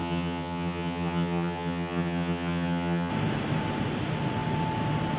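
Steady rush and hum of a building's ventilation system, with a faint steady whine running through it.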